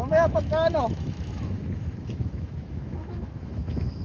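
Wind buffeting the microphone of a camera on a moving bicycle, a steady low rumble, with a person speaking briefly in the first second.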